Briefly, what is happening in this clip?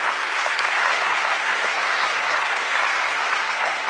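Large audience applauding steadily.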